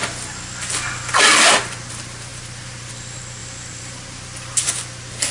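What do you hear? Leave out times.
Plastic cling film being handled and pulled from its roll: a few short rustling bursts.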